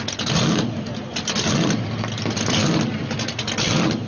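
A burnout car's engine being revved hard in repeated throttle blips, about one a second, four times, each rev swelling and falling back.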